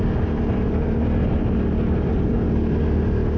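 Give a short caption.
Off-road vehicle's engine running at steady revs while driving, with a low, even drone and no rise or fall in pitch.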